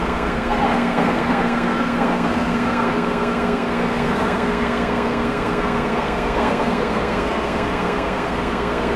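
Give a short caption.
Running sound of a JR Kyushu 811 series electric multiple unit from inside the car at speed.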